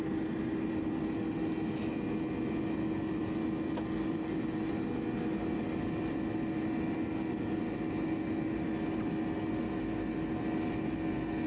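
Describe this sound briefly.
The CFM56-7B turbofan engines of a Boeing 737-900ER at takeoff thrust, heard from inside the cabin over the wing during the takeoff roll.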